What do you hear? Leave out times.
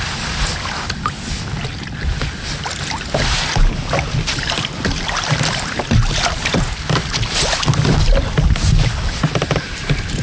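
Water lapping and slapping against the plastic hull of a Hobie Outback kayak, with irregular small knocks and clicks, and wind buffeting the microphone.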